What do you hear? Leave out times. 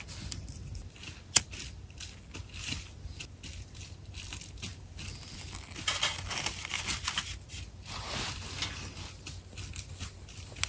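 Small wood fire crackling, with scattered sharp pops.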